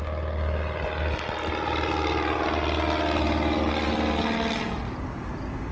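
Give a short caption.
A low business jet passing overhead.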